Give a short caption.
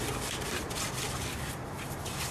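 Kitchen work clatter: scattered knocks, clinks and bumps of utensils, containers and cupboards being handled.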